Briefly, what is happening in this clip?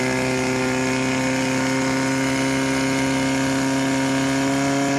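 Portable fire pump engine held at full revs while it pumps water out through the attack hoses, a steady high-pitched drone.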